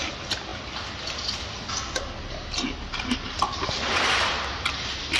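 Silverback gorilla chewing and biting a red bell pepper close to the microphone: irregular wet crunches and mouth smacks, with a louder rushing, wet noise for about a second a little past the middle.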